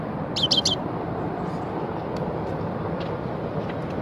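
Common bulbul giving three quick falling calls in a burst about half a second in, over a steady background noise.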